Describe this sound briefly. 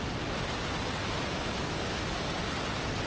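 Loud, steady rush of water from a cascading waterfall close by.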